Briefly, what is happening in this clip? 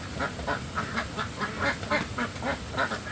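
Ducks quacking.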